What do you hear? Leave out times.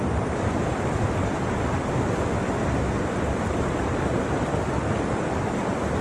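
Mountain creek rushing over rocks in whitewater rapids close to the microphone, a steady, unbroken rush of water.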